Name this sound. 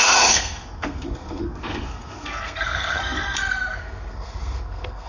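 air blow gun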